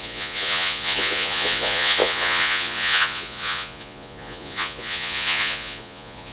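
A person eating a hot mouthful of apple cobbler: chewing with breathy, hissing mouth sounds in uneven stretches and a few soft clicks, then a pause near the end.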